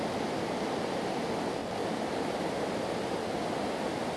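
Swollen river in high flow, a steady rush of fast water over rocks.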